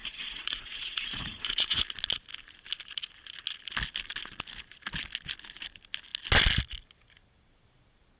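Handling noise picked up by a Water Wolf underwater camera inside its waterproof housing as it is taken from the water and carried onto a boat deck: crackling, rubbing and small clicks. A loud, half-second rush of noise about six and a half seconds in comes as the camera is set down, and after that there is only a faint steady hiss.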